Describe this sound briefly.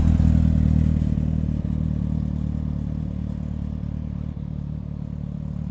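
Two classic cars drive past one after the other at low speed.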